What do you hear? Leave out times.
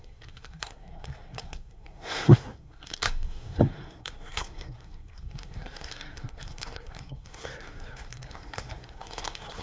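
Foil trading-card pack being torn open and its wrapper crinkled by gloved hands.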